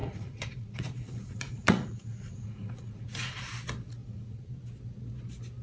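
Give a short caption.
Plastic-sleeved trading cards being set down and slid on a cloth playmat.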